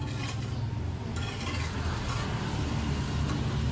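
Steel masonry trowels scraping and spreading wet cement, in a few short rasping strokes, over a steady low rumble.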